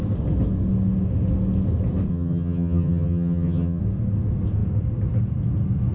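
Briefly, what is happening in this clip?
Newag Impuls 2 electric multiple unit running, heard from inside the carriage.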